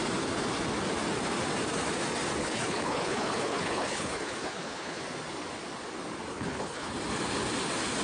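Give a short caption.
Ocean surf breaking and washing over rocks along a rocky shore. It is a continuous rush that swells and eases with each wave.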